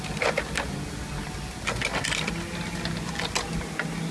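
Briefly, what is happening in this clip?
Scattered light clicks and taps from a hard plastic toy tractor being handled and steered by its roof knob, over a faint outdoor background.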